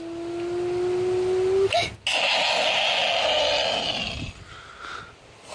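A child's voice making a car-engine noise, one hum slowly rising in pitch for about two seconds, then a sudden sharp hit and a hissing crash noise that fades over about two seconds, the sounds of a staged toy-car crash.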